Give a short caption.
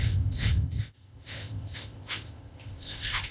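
Foam sponge dabbing and rubbing paint onto an EVA foam piece.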